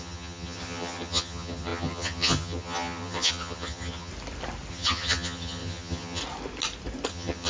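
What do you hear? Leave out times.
Close-miked eating sounds of someone eating smoked catfish stew and rice by hand: wet chewing and mouth smacks.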